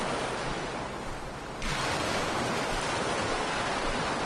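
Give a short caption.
Ocean surf.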